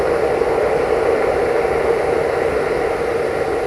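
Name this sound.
hum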